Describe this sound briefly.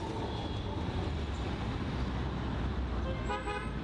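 A Ramleh-line tram running past close by in heavy street traffic.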